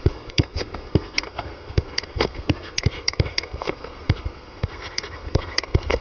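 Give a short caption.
Pen stylus tapping on a tablet surface during handwriting.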